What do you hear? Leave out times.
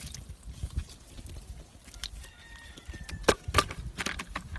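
Splashing and rustling in several short bursts.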